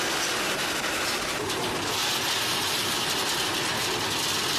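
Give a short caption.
Continuous almond roasting machine running: a steady mechanical rattle and hum, with roasted nuts spilling from its discharge end into a collection bin.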